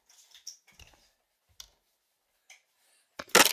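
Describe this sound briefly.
Scattered small clicks and rustling.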